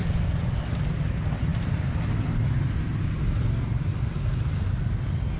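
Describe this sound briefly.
Wind buffeting the microphone outdoors: a steady, flickering low rumble.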